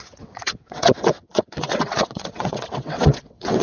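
Cardboard shipping box being cut open: a utility knife slitting the packing tape and cardboard, with the cardboard scraping and rustling in short irregular strokes, and one heavy thump about three seconds in.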